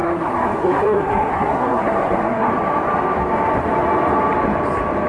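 A tram pulling away close by, its electric drive giving a few steady whining tones over the rumble of the street.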